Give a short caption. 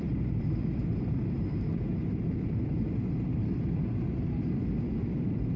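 Jet airliner cabin noise from a seat over the wing: the engines and rushing air make a loud, steady roar.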